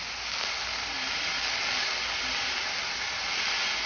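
Steady hiss with a low hum from the soundtrack of a 1932 sound film, with no speech.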